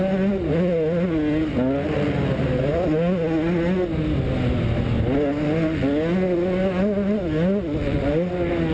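KTM 125 SX two-stroke motocross engine revving hard under a riding load, its pitch climbing and dropping over and over as the throttle is opened and shut.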